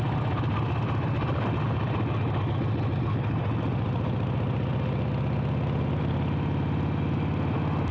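Harley-Davidson Sportster 48's air-cooled 1200 cc V-twin engine running steadily, its firing pulses loud and even with no change in revs.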